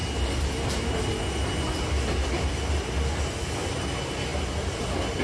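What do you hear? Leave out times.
Cabin noise inside a Hankyu 7000-series commuter train on the move: a steady low rumble of wheels on rail, with a few sharp clicks as the wheels cross rail joints.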